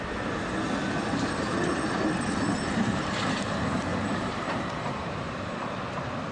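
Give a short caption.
Old six-axle Wegmann articulated tramcars running on street track, a steady rumble of wheels on the rails.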